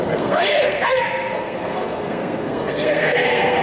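Short shouted voice calls echoing in a large sports hall over a steady background of crowd chatter: a loud rising-and-falling shout about half a second in, a second sharp call just after the one-second mark, and a longer held call from about three seconds in.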